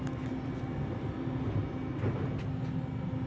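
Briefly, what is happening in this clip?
Vancouver SkyTrain car pulling into the station, its linear-induction motor whine falling in pitch as it slows.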